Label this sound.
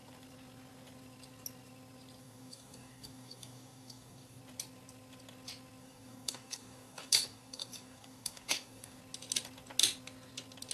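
screwdriver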